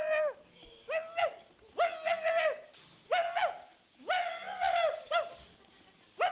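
Small dog barking and yelping repeatedly during rough play: a series of high, drawn-out yelps, about one a second.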